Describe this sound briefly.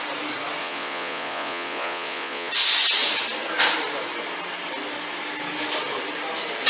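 Pneumatic MCB rivet insertion machine cycling.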